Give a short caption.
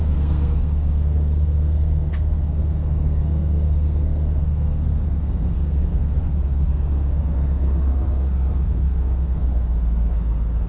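1948 Mercury's 239 cubic inch flathead V8 running with the car under way, over a steady low road rumble.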